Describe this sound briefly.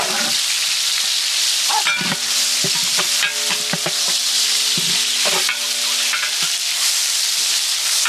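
Oil sizzling steadily in a large aluminium pot as small tomatoes, shallots and whole spices fry. A long metal ladle stirs and scrapes across the pot's bottom.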